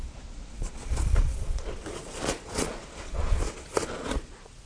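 Handling noise as a small refractor telescope is lifted out of the foam insert of a hard carry case: scattered light clicks and soft bumps, with a few sharper knocks near the end.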